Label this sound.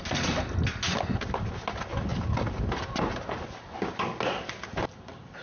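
knocks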